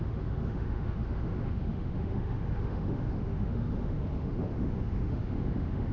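Steady low rumble of a vehicle in motion or passing road traffic, even throughout, with no distinct events.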